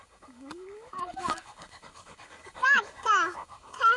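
A dog panting quickly and steadily, with two short, loud voice calls about three seconds in.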